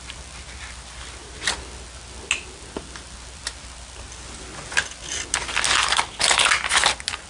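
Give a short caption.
Close-miked eating sounds.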